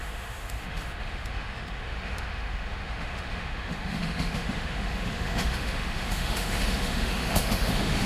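ET22 electric locomotive hauling a freight train of cement hopper wagons, running toward and past the listener: a low rumble that grows steadily louder as it approaches and is loudest as the locomotive passes near the end.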